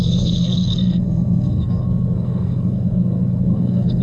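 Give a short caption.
Steady low drone.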